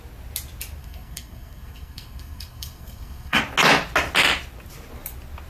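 Hands handling a mountain bike's rear wheel and its parts: faint scattered ticks, then a short clatter of three or four loud rattling knocks about three and a half seconds in.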